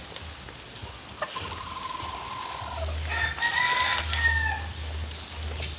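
A rooster crowing once, a drawn-out cock-a-doodle-doo of about three seconds starting about a second in, ending on a falling note.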